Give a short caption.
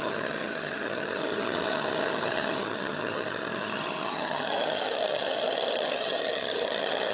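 Bissell 3-in-1 vacuum, used as a hand vac, running steadily with a motor whine over the rush of air as its nozzle works a shag rug strewn with Cheerios.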